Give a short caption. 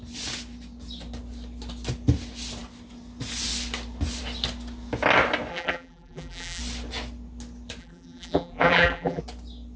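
Tarot cards being gathered off a tabletop and handled: short swishes of cards sliding across the table and together, with several sharp knocks and taps of the deck against the table.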